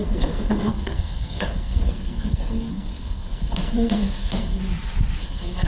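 Kitchen knife slicing on a round wooden chopping block: a handful of sharp, irregular knocks as the blade cuts through and meets the wood.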